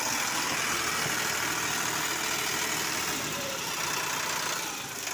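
Sonalika DI-47 RX tractor's diesel engine running steadily at raised revs while the power steering is turned, working the freshly resealed steering cylinder. The level eases slightly near the end.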